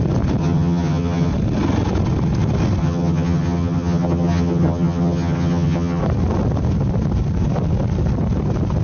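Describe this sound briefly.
Steady wind rumble buffeting the microphone of a moving motorbike, with the motorbike's engine running underneath at a constant cruising pace.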